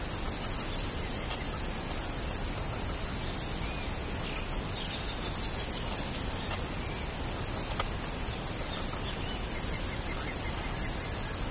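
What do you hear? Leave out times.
Steady high-pitched insect drone.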